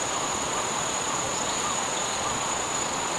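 Insects in the roadside vegetation giving a steady, high-pitched drone over a constant hiss.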